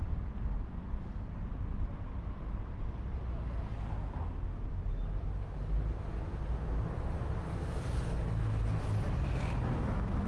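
City street traffic noise: a steady rumble of cars on the road, growing louder near the end as traffic comes closer.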